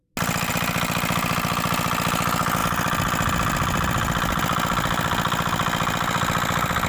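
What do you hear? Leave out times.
4 HP R170A single-cylinder diesel engine running steadily under load, driving a water pump.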